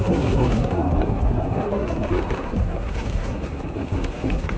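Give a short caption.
Mountain bike rolling fast down a dirt forest trail: a steady rush of tyres on dirt and fallen leaves, with short rattles from the bike over bumps.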